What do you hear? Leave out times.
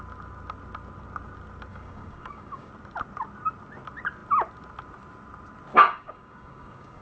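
Very young Maltese puppy giving small squeaks and whimpers, its claws ticking on the tile floor as it crawls about, over a steady hum.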